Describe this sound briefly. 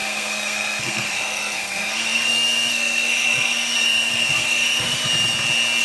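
Electric hand mixer running steadily as it beats butter into banana bread batter, a motor hum with a high whine.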